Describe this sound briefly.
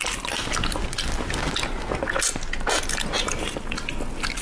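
Close-miked shells of red shrimp cracking and crackling as they are pulled apart and peeled by hand, mixed with biting and wet chewing. There is a steady run of small sharp crackles and clicks, with busier patches a few times.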